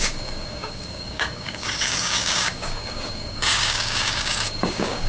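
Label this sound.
aerosol spray can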